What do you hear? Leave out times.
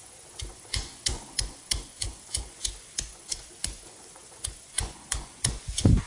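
Stone pestle pounding shallots, garlic and chili in a stone mortar (batu lesung).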